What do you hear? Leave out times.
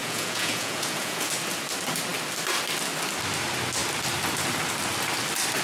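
Heavy thunderstorm rain pouring steadily, with hailstones striking the ground and hard surfaces as frequent sharp clicks and knocks over the hiss of the downpour.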